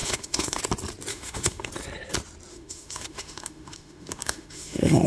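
Thin clear plastic card sleeve crinkling as a trading card is worked into it by hand, with scattered faint crackles and rustles.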